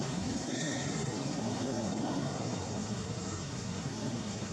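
Steady low rumbling noise, with a brief high chirp about a second in.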